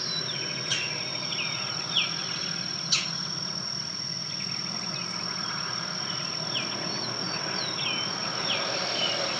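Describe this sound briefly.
A steady high-pitched insect trill.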